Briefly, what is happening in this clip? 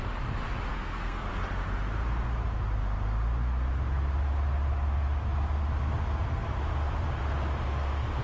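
A car driving at a steady speed.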